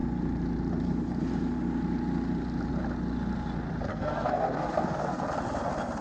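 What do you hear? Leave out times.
Husky motorized snow-towing unit's small engine running steadily under load while it pulls a sled with two riders over snow.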